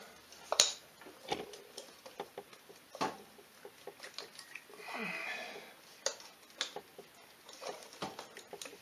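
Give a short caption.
Scattered light metal clicks and knocks as a two-stroke cylinder jug is worked down over the piston and rings by hand.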